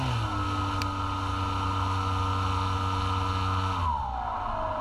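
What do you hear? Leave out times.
E-flite Apprentice S 15e's brushless electric motor and propeller whining, picked up by a camera on the plane, over a rush of air noise.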